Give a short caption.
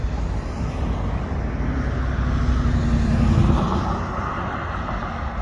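A car driving past on the road.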